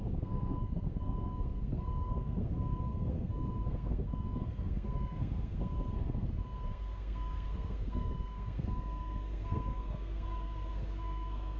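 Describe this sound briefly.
JLG 150HAX boom lift's alarm beeping at a steady, even pace over the low running hum of the machine.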